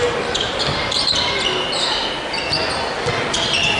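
Live basketball court sound: a ball bouncing on the hardwood and sneakers squeaking in short bursts as players move, over the hum of the arena.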